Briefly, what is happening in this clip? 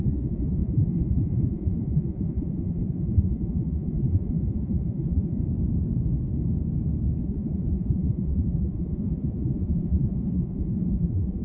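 Boeing 767-300ER's twin turbofan engines heard from inside the cabin at takeoff.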